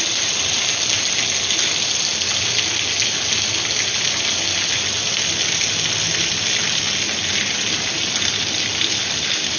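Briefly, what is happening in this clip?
Steady rain falling on a wet cobblestone street: a continuous dense hiss with fine pattering.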